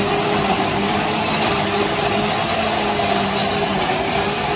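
Countertop blender motor running at speed, puréeing a jug of tomatoes and peppers: a loud, steady whir with a low hum under it that fades about four seconds in.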